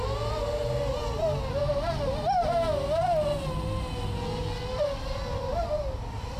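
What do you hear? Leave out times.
Racing quadcopter's four KDE 2315 brushless motors spinning 5045 props, a steady whine that wavers in pitch as the throttle is worked in a hover.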